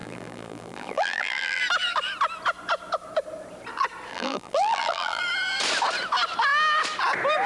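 A man laughing hard in quick, high-pitched peals, starting about a second in and running on in short repeated bursts.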